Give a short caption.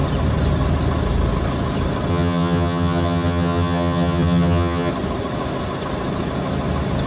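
A road vehicle's engine idling steadily, with a low, even hum.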